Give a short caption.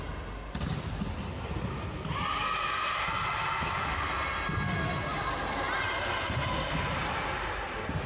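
Volleyball game sounds in a large sports hall: repeated ball hits and thuds, with players shouting and calling.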